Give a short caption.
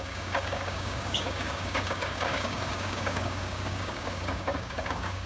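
Heavy earthmoving machine's diesel engine running steadily.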